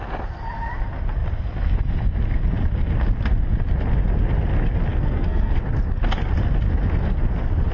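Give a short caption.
Mountain bike descending a dirt trail at speed: wind buffeting the helmet-mounted microphone over tyres rolling on dirt and gravel, with knocks and rattles from the bike.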